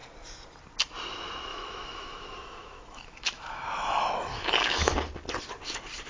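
Close-miked eating with chopsticks from a rice bowl of kimchi stew and rice: a couple of sharp clicks of the chopsticks on the bowl, and a drawn-out hissing slurp. About halfway through comes a quick run of wet chewing clicks.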